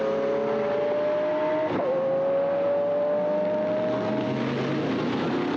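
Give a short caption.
Pagani Zonda GR's 6.0-litre Mercedes-AMG V12 race engine accelerating hard through the gears, its pitch climbing and dropping sharply at each upshift, mixed with the engines of other GT race cars on track.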